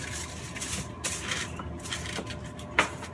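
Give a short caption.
Aluminum foil crinkling and rustling as it is pressed around a metal baking sheet, with a few sharp clicks.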